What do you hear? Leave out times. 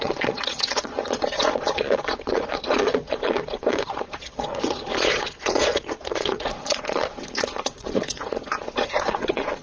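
Close-miked eating of spicy sauce-coated chicken feet: bites, chewing and wet mouth smacking, going on irregularly throughout with small crunches of cartilage.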